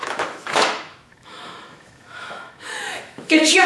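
A woman breathing hard in sharp gasps, then fainter breaths, and a short voiced sound near the end.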